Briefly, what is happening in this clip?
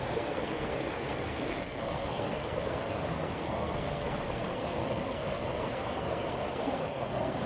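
Shallow mountain stream running over rocks and pebbles, a steady rushing of water.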